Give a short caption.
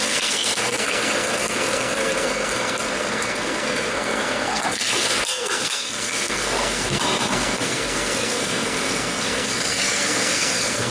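Kitchen tap running steadily into a sink, with scattered clinks and clanks of pots, dishes and utensils.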